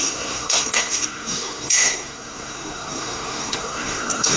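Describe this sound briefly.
A plastic blending cup and a spoon knocking and clinking against a glass measuring cup as blended strawberry purée is tapped and scraped out: a handful of sharp, irregular clinks.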